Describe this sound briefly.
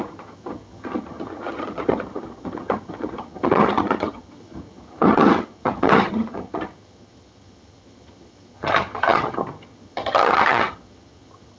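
Plastic housing panels of a Melitta Barista TS Smart coffee machine being handled, set down and fitted: an irregular series of knocks, clicks and scraping clatters.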